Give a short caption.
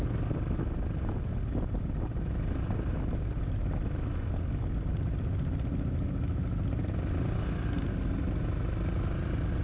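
Riding-speed wind rumble buffeting an action camera's microphone, over the steady running of a Peugeot Metropolis scooter's engine and the motorcycles riding just ahead.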